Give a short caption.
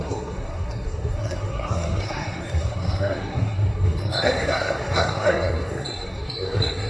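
Live basketball game sound in a large gymnasium: a basketball bouncing on the hardwood floor amid players' and spectators' voices and shouts, all echoing in the hall.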